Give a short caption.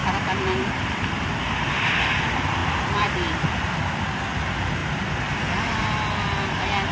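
Steady road traffic from cars passing on a busy multi-lane city street.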